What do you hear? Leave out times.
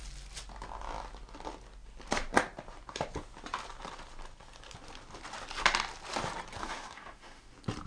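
Hands tearing open a Panini Prizm retail basketball-card box and crinkling and ripping its foil packs, in irregular bursts of tearing and crinkling.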